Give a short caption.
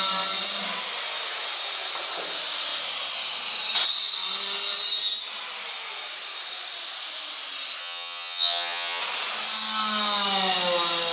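Handheld electric tile saw with a diamond blade cutting ceramic tile.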